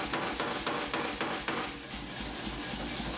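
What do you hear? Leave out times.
Hand hammer striking a red-hot mild-steel spatula blade on a steel block held in a vise.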